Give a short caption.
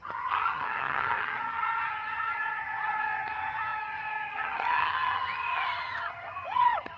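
Cricket fielders shouting together as a wicket falls.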